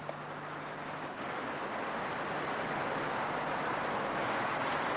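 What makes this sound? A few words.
train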